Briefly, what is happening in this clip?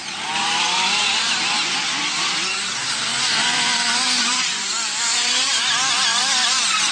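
Several radio-controlled off-road model buggies with small two-stroke engines racing. Their high-pitched engines rev up and down over and over, overlapping one another.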